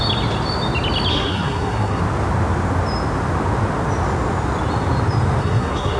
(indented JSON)
{
  "title": "Leigh Woods National Nature Reserve, Bristol, UK - Birdcalls after the rain",
  "date": "2015-02-13 16:50:00",
  "description": "This recording was taken on a raised embankment that used to be part of an iron age hill fort, so I was almost level with the tree canopy.\nAs well as the birds you can hear the drone of traffic on the road in the nearby gorge, and at around 2 mins some people jog past on the path to the left.\n(rec. zoom H4n)",
  "latitude": "51.46",
  "longitude": "-2.64",
  "altitude": "108",
  "timezone": "Europe/London"
}